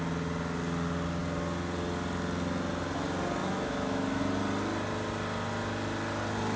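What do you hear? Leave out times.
A steady machine hum.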